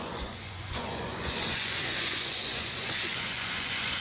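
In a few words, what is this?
vacuum cleaner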